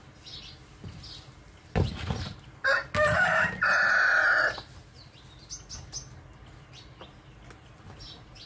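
A rooster crowing once, about two seconds long, ending on a long held note. A dull thump comes just before it.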